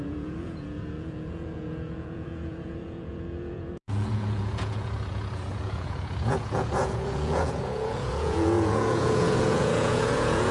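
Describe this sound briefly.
Rally vehicle engines in desert sand.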